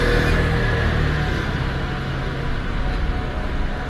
北門市場, Hsinchu City - in the market
At the door of the market, Binaural recordings, Sony PCM D100+ Soundman OKM II
30 October 2017, 08:52